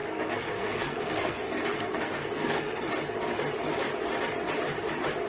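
Dadant radial honey extractor spinning under its lid-mounted motor: a steady mechanical whir with a low pulse repeating a little over twice a second as the loaded basket turns.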